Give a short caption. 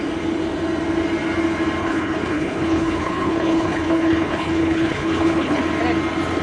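Electric KLIA Transit airport train pulling into the platform and standing at it, with a steady electric whine and hum from the train.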